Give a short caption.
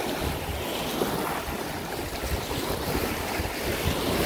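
Small waves from a passing boat's wake washing up on a sandy shore, with wind on the microphone.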